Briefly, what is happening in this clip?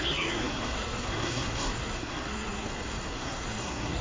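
Insects trilling steadily at a high pitch.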